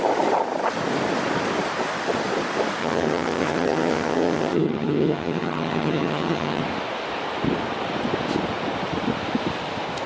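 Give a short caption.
Wind buffeting the microphone over breaking surf, a loud, steady rushing noise that changes sharply a few times.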